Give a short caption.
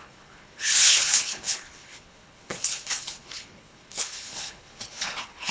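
Large paper print sheets being lifted and slid across a stack: soft rustles and swishes of paper.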